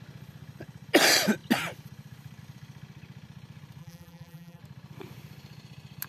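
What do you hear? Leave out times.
A steady low engine hum throughout.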